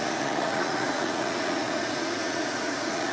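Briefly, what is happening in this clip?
Hoover Elite upright vacuum cleaner, fitted with an Elite Supreme motor, running steadily while it is pushed over carpet. Its rush of air carries a thin steady whine.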